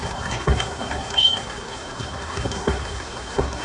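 A slotted spoon stirring thick tomato chicken stew in a pot, the sauce sloshing, with a few light knocks of the spoon against the pot and one brief clink.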